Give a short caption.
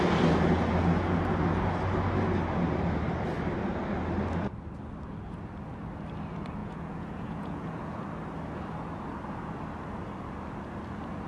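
Road traffic noise.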